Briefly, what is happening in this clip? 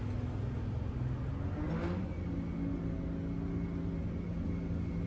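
School bus's straight-piped diesel engine running at freeway cruising speed, heard from inside the bus along with road noise.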